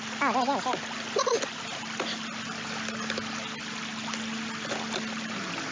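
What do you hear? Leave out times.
Shallow creek water trickling steadily over rocks, with a few sharp plastic clicks as the hull of a small RC jet boat is handled and its canopy worked open.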